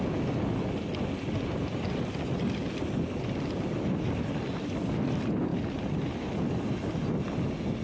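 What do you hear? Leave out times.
Wind rushing over the microphone of a mountain bike ridden along a dirt track, with its knobby 29-inch Hutchinson Toro tyres rolling over the ground; a steady, loud noise.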